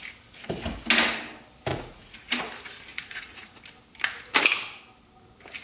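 A V8's fuel rail being worked loose by hand: an irregular series of sharp clicks and knocks, about half a dozen, a few with a dull thud under them.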